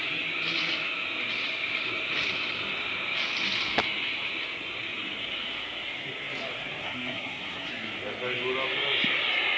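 Indistinct voices of people talking in the street over a steady hiss of street noise, with one sharp click about four seconds in.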